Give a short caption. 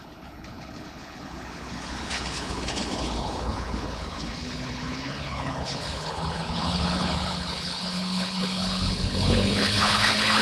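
Tofaş Doğan L car engine revving with the hiss of tyres on a wet road, growing steadily louder.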